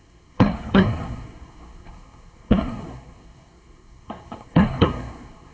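Fireworks shells bursting overhead, heard from a dashcam inside a parked car: seven bangs, two close together about a second in (the second the loudest), one near three seconds and a quick run of four near the end, each fading away over a second or so.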